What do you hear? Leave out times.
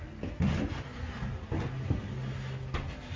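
Irregular knocks, scrapes and rubbing of someone moving about and handling things on wooden attic framing.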